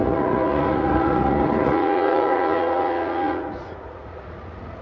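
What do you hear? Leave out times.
Freight locomotive's multi-note air horn sounding the grade-crossing signal, long, long, short, long, over the rumble of the approaching train. The pitch of the last long blast drops as the locomotive passes, and the rumble and clatter of the train rolling by follow.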